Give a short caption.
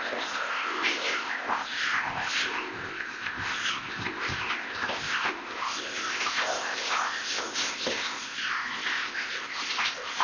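Handheld shower head with a brush attachment spraying water over a cat's wet fur, with water splashing onto a plastic floor mat: a continuous, uneven hiss of running water.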